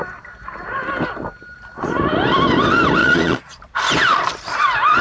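Traxxas Summit RC truck's electric motor and geared drivetrain whining in bursts as it climbs wet rocks. The pitch rises and falls with the throttle, and the sound cuts out briefly about one and a half seconds in and again about three and a half seconds in.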